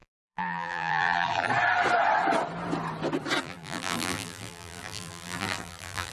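A car's tyres skidding with a loud squeal for about two seconds while its engine note falls, then the engine running on with scattered sharp ticks.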